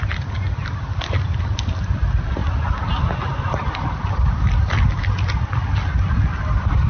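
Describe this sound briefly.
Outdoor ambience while walking on grass: a low rumble of wind on the phone microphone with a few faint, irregular clicks of footsteps or handling.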